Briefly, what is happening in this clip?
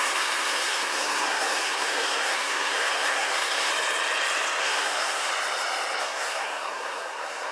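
Turbine-powered radio-controlled BO-105 scale model helicopter running: a steady jet-like hiss and whine of the model turbine with the rotor.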